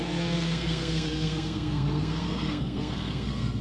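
Several front-wheel-drive dirt-track race cars running together at a slow caution pace, their engine notes overlapping and drifting up and down in pitch.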